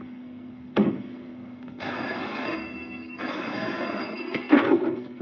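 Desk telephone bell ringing in two long rings. A clatter near the end as the receiver is lifted, and a single sharp thump about a second in.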